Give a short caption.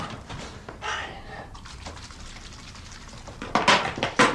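Household handling noises.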